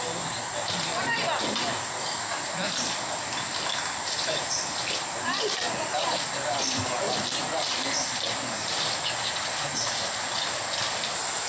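A steady high-pitched insect drone in the background, with faint distant voices and a few small knocks.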